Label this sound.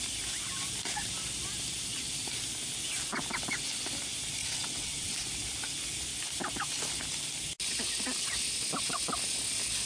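insects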